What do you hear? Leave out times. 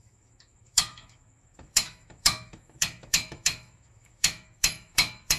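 Sharp metal knocks on a wrench seated on the front stabilizer-link nut of a Honda Mobilio as the loose nut is knocked fully tight.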